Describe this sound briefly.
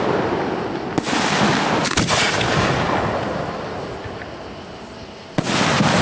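Aerial firework shells bursting in quick succession.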